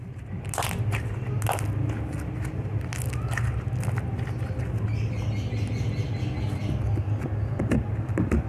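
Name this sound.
slime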